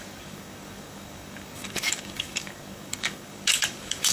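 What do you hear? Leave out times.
Sharp metal clicks and clacks from a Marushin airsoft Mateba 2006M revolver as its cylinder is unlatched and swung open by hand.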